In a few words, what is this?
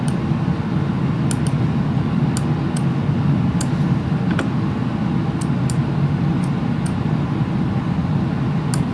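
computer mouse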